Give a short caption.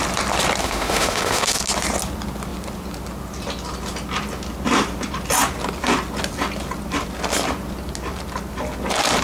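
Small clear plastic snack bag of hina arare rice-cracker balls crinkling as it is handled, in bursts.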